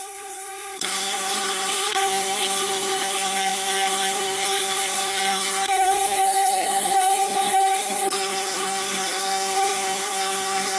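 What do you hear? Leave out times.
Combination woodworking machine running with a steady motor hum, its table saw blade ripping a pine pallet board along a tapered line.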